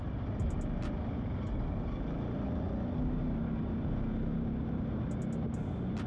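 Off-road vehicle's engine running steadily while riding along a gravel dirt trail, with wind noise on the microphone.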